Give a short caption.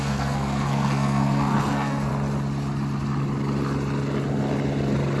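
Leonardo AW109 Trekker twin-turbine helicopter flying low.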